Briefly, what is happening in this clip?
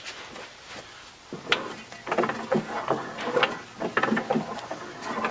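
Sleeves of a Willys-Knight sleeve-valve engine being slid and worked by hand in the open block.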